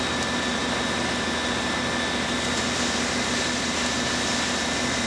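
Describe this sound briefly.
Fire engine engines and pumps running steadily at a fire scene, a constant drone with held whining tones.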